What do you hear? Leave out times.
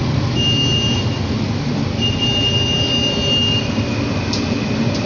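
PKP Intercity ED160 (Stadler FLIRT) electric multiple unit moving along the platform, with a steady low rumble of wheels on rail.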